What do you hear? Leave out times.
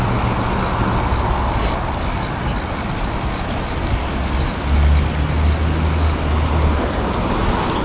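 Steady low rumble of wind and rolling noise while riding a BMX bike, with road traffic around.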